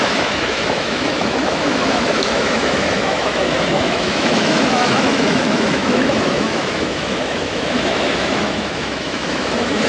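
Sea waves washing onto the shore: a steady rush of surf.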